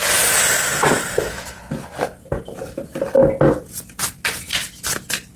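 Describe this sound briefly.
Tarot cards being shuffled and handled.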